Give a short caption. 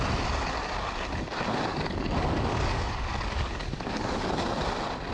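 Steady rush of wind buffeting the microphone of a camera carried down a ski slope at speed, mixed with the hiss and scrape of sliding on groomed, packed snow, swelling and easing with the turns.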